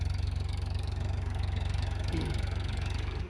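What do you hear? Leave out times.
Farmtrac 45 tractor's three-cylinder diesel engine running steadily under load as it tills between rows of sugarcane.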